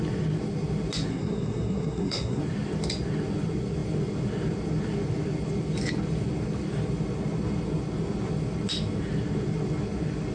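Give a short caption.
Flakes snapping off the edge of a raw flint point under a hand-held pressure flaker.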